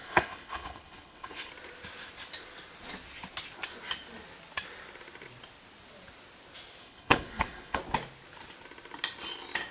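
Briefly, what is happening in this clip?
Scattered light clicks and knocks.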